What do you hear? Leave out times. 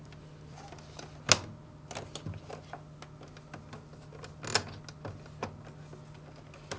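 Wires and a hose being handled and pressed into the plastic retaining clips on a washing machine's control module.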